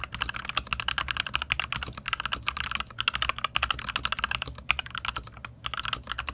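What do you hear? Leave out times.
Fast, continuous typing on an HK Gaming GK61 60% keyboard with Gateron optical yellow switches in a steel plate. A dense stream of keystrokes with a few brief pauses.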